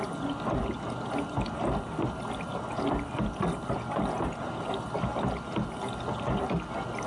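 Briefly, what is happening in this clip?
GE dishwasher in its wash phase: water splashing and sloshing inside the tub in uneven bursts over a steady pump hum.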